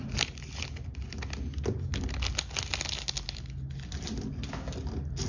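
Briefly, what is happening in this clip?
Plastic and foil snack wrappers crinkling and tearing as they are pulled open by hand, with light clicks of snacks being laid into a bowl.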